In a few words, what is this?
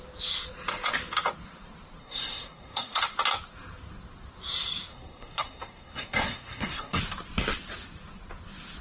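crankshaft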